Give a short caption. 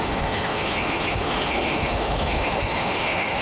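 Steady, high-pitched chorus of insects, with scattered short chirps through it.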